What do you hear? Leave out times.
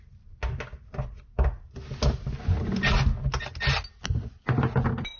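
Irregular clicks, knocks and metallic clatter of a cordless drill/driver and the sheet-metal mounting clips against the underside of a stainless steel kitchen sink as the clips are taken out.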